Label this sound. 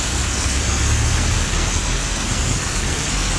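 rain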